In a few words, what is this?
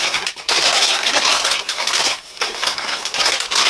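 paper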